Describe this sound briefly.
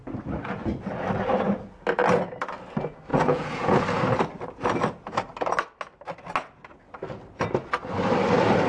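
Hard plastic tool case with steel latches being handled on a wooden workbench: clusters of clicks and thumps as it is moved and its latches worked.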